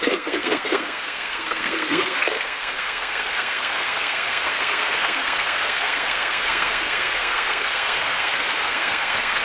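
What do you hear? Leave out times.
Steady rush of a shallow creek and its small waterfall.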